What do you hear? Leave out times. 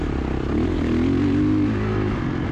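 Motocross dirt bike engine being ridden hard, its pitch rising and falling over and over as the throttle is opened and closed through the gears.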